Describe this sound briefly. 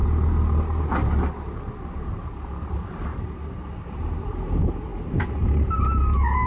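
JCB 3DX Super backhoe loader's diesel engine running and revving up under load as the front loader lifts and tips a bucket of sand into a dump truck, swelling in several surges, with a few sharp metal knocks.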